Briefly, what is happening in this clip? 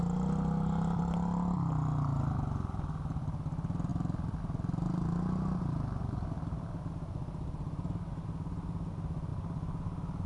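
SSR Motorsports 110cc pit bike's single-cylinder four-stroke engine running, its revs rising and falling over and over as it rides.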